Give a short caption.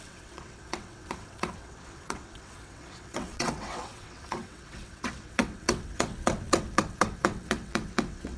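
Ground beef frying with a faint sizzle in a nonstick skillet while a metal fork chops and taps against the pan to break the meat into fine pieces.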